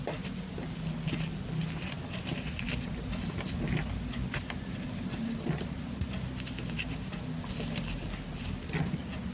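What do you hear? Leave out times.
Fingers squeezing and breaking apart a lump of dry, crumbly pressed soap: irregular crisp crackles and crunches of the soap crumbling.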